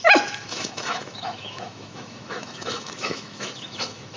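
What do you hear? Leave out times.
Dogs playing on a lawn.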